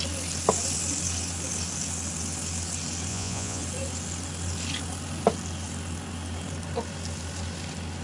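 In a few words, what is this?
frying pan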